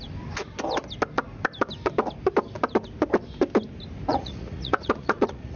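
A mother hen clucking in a quick run of short clucks, about five a second, then a few more spaced out. Faint high peeps from her chick come now and then.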